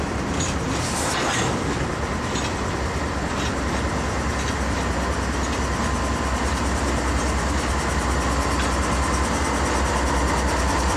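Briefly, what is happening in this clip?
Freight train of boxcars rolling past, the wheels clicking over the rail joints.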